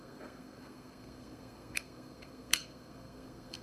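Light clicks and ticks of a metal hair-bow clip prying at a plastic MAC eyeshadow pot, with two sharper clicks less than a second apart in the middle as the pressed pan is worked loose from its case.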